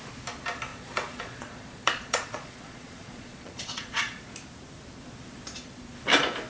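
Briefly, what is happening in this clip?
Scattered small metallic clicks and ticks of a hand Allen key working the bolts of a Condor motorcycle stand's metal frame during assembly.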